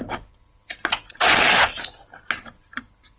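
Picture-book page being turned by hand: a short papery rustle about one and a half seconds in, with a few light clicks and taps of paper and fingers around it.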